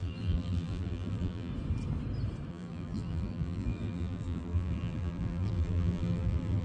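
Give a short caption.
Open-air ambience dominated by a steady low rumble that rises and falls, with a few faint high chirps over it.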